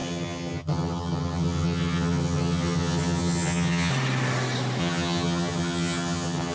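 Kubota tractor engine running steadily, with an abrupt change about half a second in and a brief swell in level around the middle.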